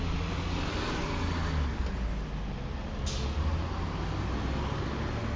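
City bus engine running with a steady low rumble, with a brief air-brake hiss about three seconds in.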